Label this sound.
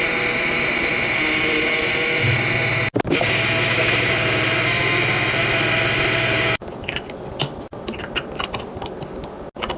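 water dispenser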